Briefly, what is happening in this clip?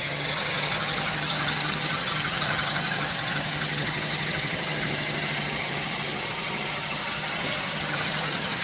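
Diesel engine of heavy earthmoving machinery running steadily.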